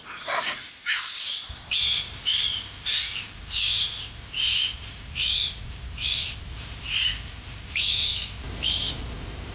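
Baby macaque crying in distress: a string of short, high-pitched squealing cries, one to two a second, pausing briefly near the end.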